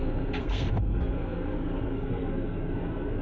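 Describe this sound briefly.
Metro-North M7 electric railcar running, a steady rumble heard from inside its restroom.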